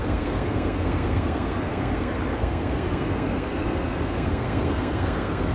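Steady, even hum of distant city traffic, heaviest in the low rumble, with no distinct events standing out.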